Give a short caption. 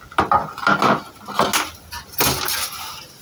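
Irregular clicks, knocks and short scrapes as a plastic home-theatre casing, its circuit boards and cables are handled and moved about.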